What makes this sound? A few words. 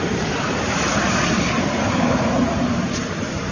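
traffic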